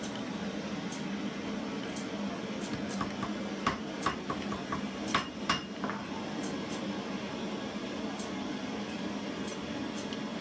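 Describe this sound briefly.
Metal bangles being tapped with a wooden mallet on a metal rod resting on a wooden block: sharp knocks, each with a brief metallic ring, coming singly and in quick clusters. A steady low hum runs underneath.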